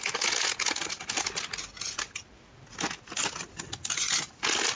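Thin plastic bag crinkling and rustling in the hands as it is opened, with a short pause about two and a half seconds in and a louder burst of crinkling near the end.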